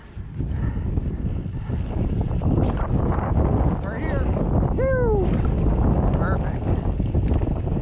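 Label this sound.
mountain bike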